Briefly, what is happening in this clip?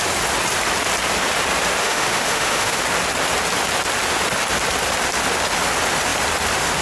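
Heavy rain pouring steadily onto patio pavers and lawn: a dense, even hiss of drops.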